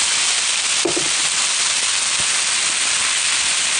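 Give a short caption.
Coca-Cola poured from a can into a glass jar full of ice, fizzing, with the pitch rising as the jar fills.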